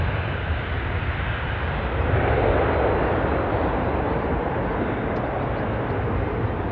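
Jet aircraft engine noise: a steady rushing rumble that swells briefly about two and a half seconds in.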